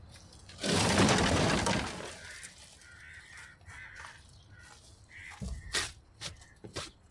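Dry broken tree branches thrown onto a loaded utility-vehicle cargo bed, landing with a crash and rustle of twigs about half a second in. Several sharp snaps and cracks follow near the end as branches shift on the pile.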